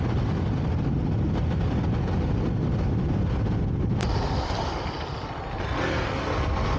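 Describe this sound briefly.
KTM Duke 390's single-cylinder engine running at road speed under heavy wind and road noise, a steady low rumble.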